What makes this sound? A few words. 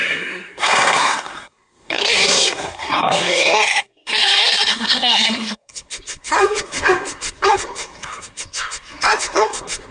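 horse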